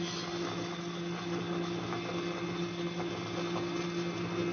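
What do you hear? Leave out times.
Bandsaw running with a steady motor hum while its blade cuts a curve through an end-grain hardwood chopping board, giving a continuous even hiss of sawing.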